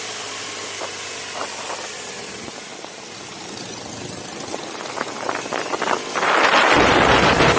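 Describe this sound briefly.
Wind rushing and buffeting over the microphone of a moving BMW adventure motorcycle, with the engine running underneath.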